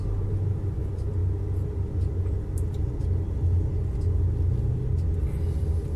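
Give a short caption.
Heavy semi-trailer truck's diesel engine and road noise as it drives along at steady speed, heard from inside the cab as a low, steady drone.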